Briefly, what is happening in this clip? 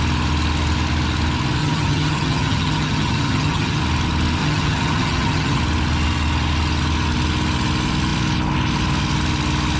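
P-51D Mustang's Packard Merlin V-12 engine running steadily in cruise flight, heard from inside the cockpit with a constant rush of air.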